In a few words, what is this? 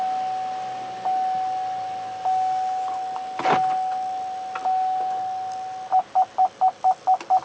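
car chime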